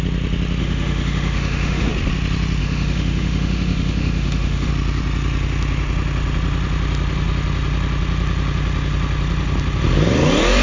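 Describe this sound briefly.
2017 Yamaha FZ-10's crossplane inline-four through a Yoshimura Alpha 3/4 exhaust, idling steadily.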